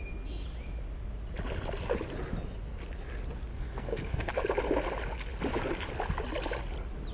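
Hooked smallmouth bass splashing and thrashing at the creek surface in irregular bursts as it is reeled in, loudest a little past the middle. A steady high insect buzz sounds throughout.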